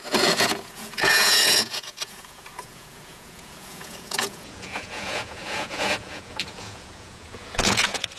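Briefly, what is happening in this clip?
Slate slab being slid across other slate tiles.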